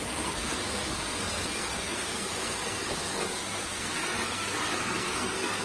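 Lionel O gauge NW2 diesel switcher model running on three-rail tinplate track: the steady noise of its motor and metal wheels on the rails, which drops off suddenly near the end.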